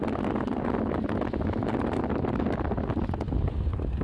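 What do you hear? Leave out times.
Strong gusty wind blowing across the microphone.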